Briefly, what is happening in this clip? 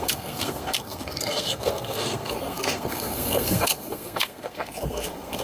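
Close-miked chewing of a mouthful of rice, with wet mouth noises and several sharp smacking clicks, while fingers scrape and gather rice on a banana leaf.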